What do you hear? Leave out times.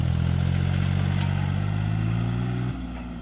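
A farm machine's engine running and revving up and easing off several times, its pitch rising and falling.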